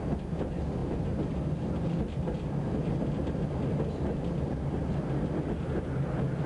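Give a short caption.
Tatra T6 tram running at speed, heard from inside the passenger car: a steady, loud rumble of wheels on rail with many light clicks and rattles scattered through it.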